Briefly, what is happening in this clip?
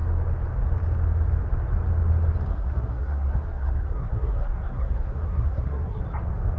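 A B-25 Mitchell bomber's twin radial engines running throttled back as it lands and rolls out along the runway.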